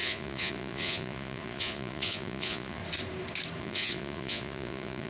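Hand-twisted salt grinder grinding salt crystals: a quick run of short scratchy ratcheting twists, about three a second, with a brief pause near one and a half seconds, stopping about four and a half seconds in.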